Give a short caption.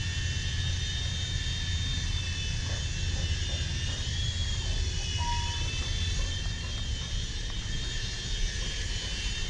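Small electric RC toy helicopter in flight.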